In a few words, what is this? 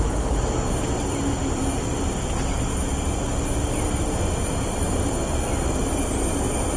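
background noise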